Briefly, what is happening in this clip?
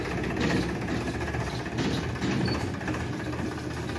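Powertrac Euro 50 tractor's diesel engine running steadily at low revs as it reverses a hitched tipping trolley, with a few short knocks from the trolley and hitch.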